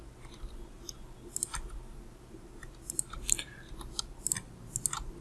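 Computer mouse clicking: a series of short, sharp clicks, several in quick pairs like double-clicks, over a low steady hum.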